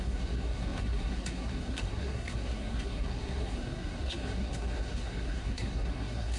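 Sharp clicks and light taps of a plastic spoon against a glass food container while eating, scattered every second or so, over a steady low hum that fits the truck's engine idling.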